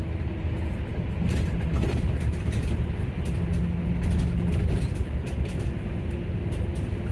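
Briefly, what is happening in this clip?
Electric bus heard from inside while it drives: a steady low road and body rumble.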